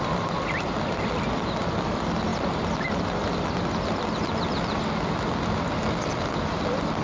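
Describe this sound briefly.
Steady haze of flowing river water and light rain, with a few faint, short high bird chirps and whistles scattered through it.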